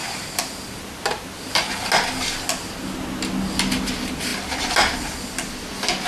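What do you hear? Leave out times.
Irregular sharp clicks and taps of a cleaning rod and brush being worked through the barrel of a Hatsan AT-P1 PCP air pistol and knocking against the gun.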